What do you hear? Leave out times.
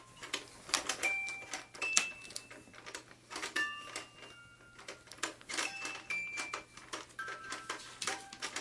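Toy drum being tapped by hand, a run of quick irregular light taps mixed with short notes that jump between several pitches.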